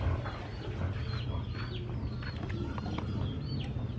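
Birds calling: many short, high chirps that fall in pitch, repeating throughout, over a steady low hum.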